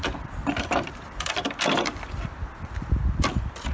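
Pallet breaker bar prying boards off a wooden pallet: the nails squeak and creak as they pull out of the wood, in several short squeals, the loudest about two seconds in, over a steady low rumble.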